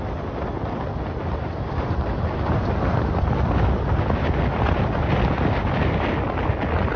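Wind buffeting the microphone of a moving vehicle, over a steady rush of road noise; it grows louder about two and a half seconds in.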